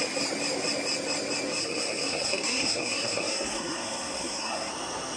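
Electric food chopper (hachoir) running steadily with its blade spinning in a stainless-steel bowl, chopping fresh herbs, then shutting off abruptly at the end.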